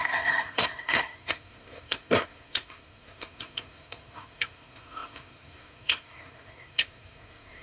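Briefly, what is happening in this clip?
Close-up crunching and chewing of crisp green ambarella slices: a run of sharp, crisp clicks at irregular spacing.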